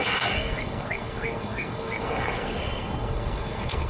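A bird in the background calls a short chirp about six times, roughly three a second, over a faint steady hum. Small handling noises come at the start, and a sharp click comes near the end.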